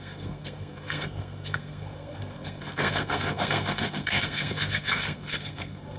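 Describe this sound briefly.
Knife sawing through the crisp baked crust of a potato-filled puff.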